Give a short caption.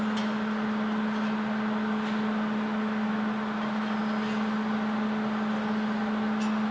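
Light metallic clinks and taps of plasma-cut steel lantern parts being set into a steel jig on a welding table, a few scattered clicks, over a steady low hum.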